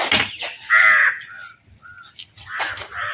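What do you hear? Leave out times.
Crows cawing.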